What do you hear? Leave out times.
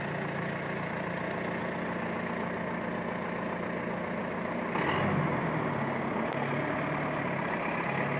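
Tractor engine idling steadily.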